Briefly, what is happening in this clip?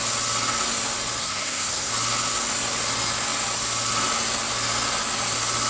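Dijet QM MAX G2 high-feed face mill with double-sided inserts cutting 1.2379 tool steel by helical interpolation on a vertical machining centre. It makes a steady, high, rushing cutting noise over a low hum, with no change in level.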